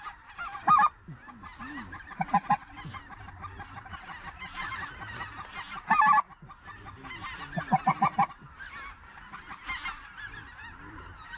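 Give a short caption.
Large flocks of greater white-fronted geese (specklebellies) calling overhead: a constant chorus of high yelping calls.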